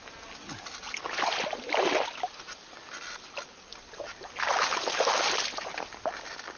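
Water splashing and sloshing in two bursts, the second about five seconds in and the louder, as a small carp is drawn over and into a landing net in the shallows.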